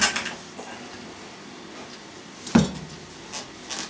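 A knife worked down through a hard, waxed wheel of cheddar, with a brief scraping at first. Then comes one sharp knock on the cutting board, the loudest sound, about three quarters of the way through.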